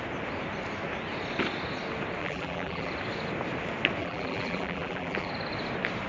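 Steady outdoor background hiss with faint, short high-pitched bird trills and a few light clicks.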